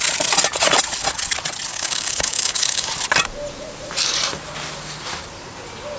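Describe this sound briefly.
Metal drill parts clinking and knocking against a stainless steel bowl, the sharper knocks ringing briefly.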